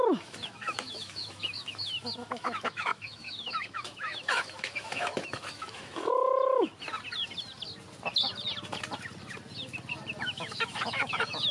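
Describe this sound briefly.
Chickens calling at a trough feeder.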